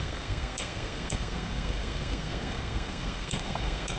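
Three faint, sharp computer mouse clicks: one about a second in, another half a second later, and one near the end, over near silence.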